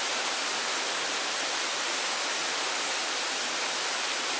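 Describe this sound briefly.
A steady, even rushing hiss with no breaks or single events, strongest in the high end.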